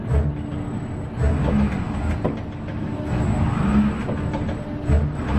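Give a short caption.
ABB industrial robot arm's joint servo motors whirring as the arm swings across the work cell and works over the canvas, over a steady low hum, with a few light clicks.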